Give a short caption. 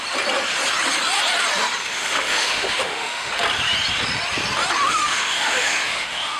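Several 1/10-scale electric 4WD short course RC trucks racing on a dirt track: their motors whine, rising and falling again and again as the trucks accelerate and brake through the corners, with tyre and chassis rattle underneath.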